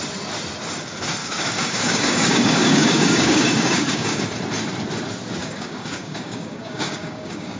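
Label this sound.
roller coaster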